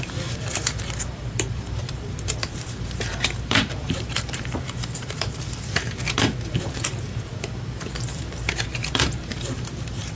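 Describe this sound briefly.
Trading-card boxes and packs being opened and handled: irregular clicks, taps and light crinkling of packaging.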